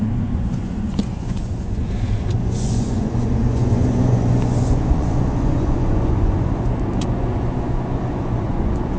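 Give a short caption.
Engine and road noise inside the cab of a 2020 Chevrolet Silverado 1500 Z71 pickup on the highway: a steady low rumble.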